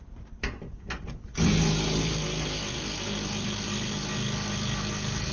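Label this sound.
power tool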